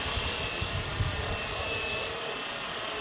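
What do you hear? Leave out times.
Electric rotary polisher running steadily with a high, constant motor whine and an uneven low rumble as its buffing pad works the bare aluminium skin of a B-29's nose.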